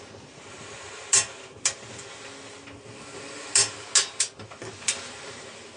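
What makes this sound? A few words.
clothes dryer drum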